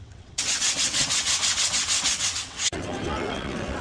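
Quick, even rubbing or scraping strokes, several a second, starting abruptly and cut off sharply; then a busy crowd hubbub of voices.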